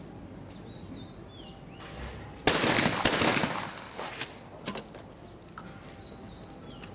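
A shotgun shot at a skeet target about two and a half seconds in, ringing out and fading over about a second, followed by a few fainter cracks. Small birds chirp throughout.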